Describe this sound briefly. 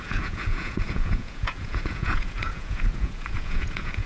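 Mountain bike riding down rocky singletrack: a steady low rumble with frequent sharp knocks and rattles as the wheels strike rocks.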